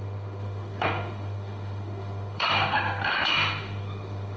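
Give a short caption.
Kitchenware handling.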